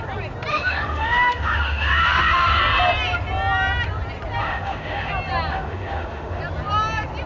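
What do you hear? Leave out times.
Many high-pitched girls' voices calling and chattering from the softball dugout and field.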